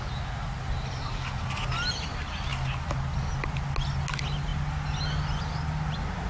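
Outdoor ambience: a low steady rumble with faint bird chirps. Two sharp clicks about four seconds in, a third of a second apart, are the loudest sounds.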